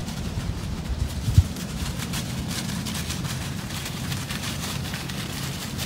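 Dogs running through dry fallen leaves: faint, quick crackling and crunching of footfalls in the leaf litter, growing busier from about one and a half seconds in. A single low thump comes a little under one and a half seconds in.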